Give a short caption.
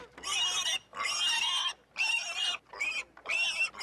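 Piglets squealing and grunting in a run of short, high bursts.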